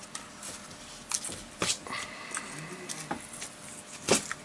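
Side-cutting pliers clicking and snapping against the rusted metal casing of a small washer pump motor as it is pried apart, a few separate sharp clicks with the loudest near the end.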